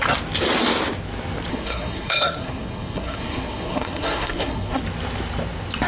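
Eating spicy instant noodles: one loud slurp of noodles about half a second in, then chewing. About two seconds in, a fork clinks once on the glass bowl with a short ring.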